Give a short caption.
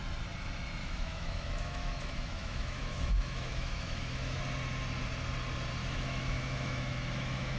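John Deere 8295R tractor's six-cylinder diesel running steadily under load, pulling a peanut inverter through dry, hard ground.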